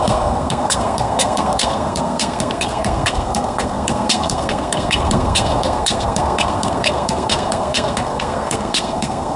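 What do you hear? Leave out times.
A soccer ball being juggled on the feet: a quick, even run of sharp taps as foot strikes ball, kept up without a drop.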